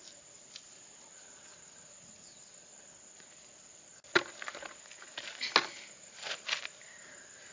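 Steady high insect buzz, like crickets. About halfway in a sudden sharp knock comes, followed by several clicks and rustles.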